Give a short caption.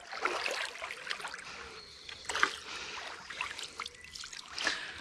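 Water sloshing and splashing in irregular surges as a person wades through a shallow pond in waders.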